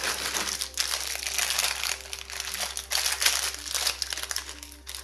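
Packaging crinkling as it is handled: an irregular, dense crackle that is loudest around the middle.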